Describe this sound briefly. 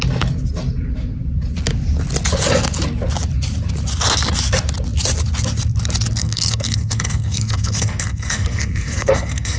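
Scraping and rubbing on a small metal motorcycle fuel valve body as it is cleaned by hand.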